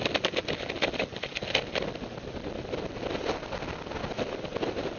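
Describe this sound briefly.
Wind buffeting the camera microphone during a descent under an open parachute canopy.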